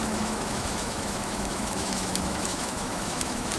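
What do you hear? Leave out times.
Ham-and-egg patties sizzling on a hot flat-top griddle, a steady hiss, with a few sharp clicks now and then.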